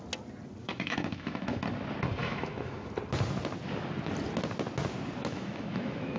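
Aerial fireworks bursting over a lake: a quick run of sharp bangs and crackles starts about half a second in and goes on in close clusters.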